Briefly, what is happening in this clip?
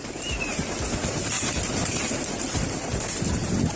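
Racing pigeons taking off from the loft in a flock, wings clattering.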